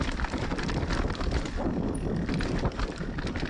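Mountain bike riding down a rocky dirt trail: tyres rolling over dirt and rock, and the bike rattling and knocking over the bumps, with wind buffeting the rider-mounted microphone.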